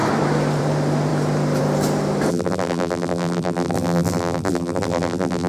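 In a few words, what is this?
labeling machine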